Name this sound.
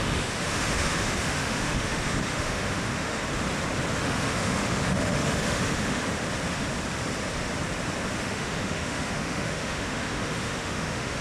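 ocean waves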